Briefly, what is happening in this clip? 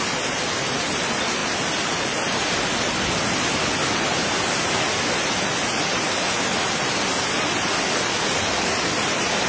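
Steady roar of rushing water and spray, like torrential rain, from a nuclear test under the sea throwing up its column of water.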